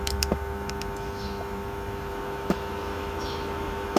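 A microwave-oven transformer, used as a resistance soldering machine, buzzing steadily under load as current heats a copper pipe joint red hot between its electrodes. A few sharp clicks come in the first half-second, with single ones near the middle and near the end.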